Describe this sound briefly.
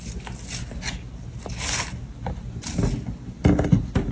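Fingers placing sliced black olives onto a cheese-topped flatbread pizza on a wooden board: faint short rustles and scrapes.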